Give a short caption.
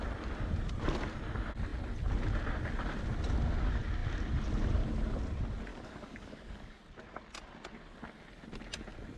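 Mountain bike riding on a dirt trail: wind buffeting the microphone over tyre rumble, swelling and easing in long stretches, with a few sharp clicks and clatters from the bike.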